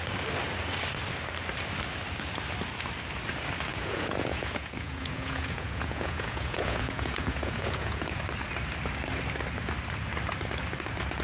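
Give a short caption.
Steady rain pattering, with many scattered drips.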